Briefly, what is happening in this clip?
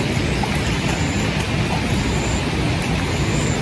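Steady outdoor background noise with no distinct events: a hiss of wind and light rain.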